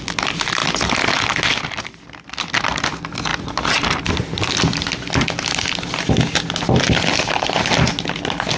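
Thin clear plastic sleeve on a new tablet crinkling and rustling as it is handled and pulled off, in quick crackly bursts with a short lull about two seconds in.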